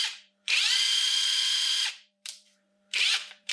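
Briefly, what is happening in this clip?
Cordless impact wrench free-running with no socket or load, powered by a DIY 18650 battery pack.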